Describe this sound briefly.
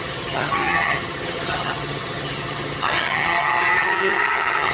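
Cattle mooing.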